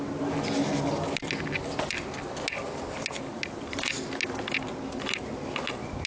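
Footsteps walking on a concrete path, a run of sharp clicks roughly one to two a second, over a low hum in the first two seconds.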